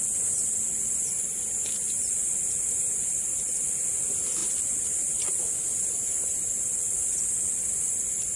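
Steady high-pitched chorus of insects, a continuous buzzing drone with a couple of faint clicks.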